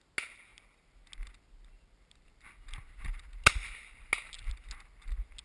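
A few sharp cracks, the strongest two less than a second apart about three seconds in, over a low rumble of wind and handling noise on the camera.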